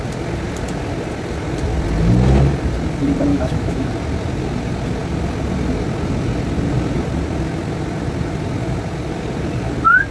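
A steady low rumble like a running engine, which swells louder for a moment about two and a half seconds in, rising in pitch.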